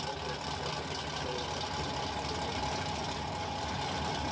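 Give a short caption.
Fox-body Ford Mustang's V8 idling steadily in the burnout box.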